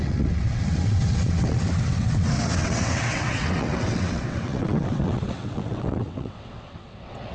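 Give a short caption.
Twin-engine jet airliner speeding along a wet runway.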